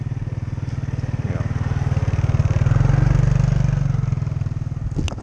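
Motorbike engine passing by, growing louder to a peak a little past midway and then fading away. A single sharp click near the end.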